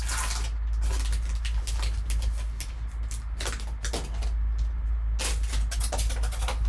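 Foil pack wrapper crinkling and trading cards being slid out and handled, a run of crackles and light clicks over a steady low hum.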